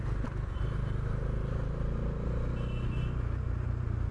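Bajaj Dominar 400 motorcycle ridden steadily at low city speed: its single-cylinder engine running under a dense, steady road rumble. Faint short high tones come twice, about a second in and near three seconds.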